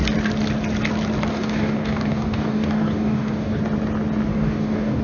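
Egg-and-milk flan custard poured in a steady stream from a stainless steel pot into a metal loaf pan, a soft continuous splashing of liquid.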